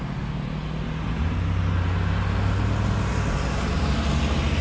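Car engine and road noise heard from inside the moving car's cabin: a steady low hum with tyre and wind hiss. It grows louder about one and a half seconds in.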